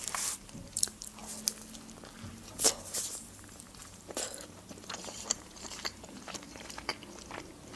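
Close-miked biting and chewing of a homemade shawarma wrap: irregular soft crunches and wet mouth clicks.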